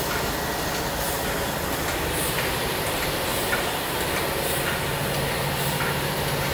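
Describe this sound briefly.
NF-80 automatic plastic tube filling and sealing machine running: a steady mechanical hum with regular light clicks as its rotary table indexes the tubes.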